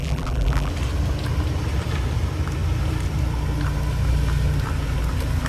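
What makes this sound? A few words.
cat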